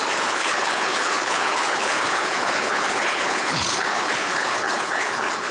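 Audience applauding, steady and then thinning out near the end.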